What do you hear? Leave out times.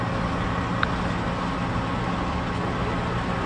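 Steady hum of an idling vehicle engine under street noise, unchanging throughout.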